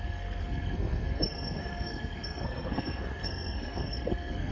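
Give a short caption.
Grand Central Class 180 diesel multiple unit standing with its underfloor diesel engines idling: a steady low rumble with a constant hum.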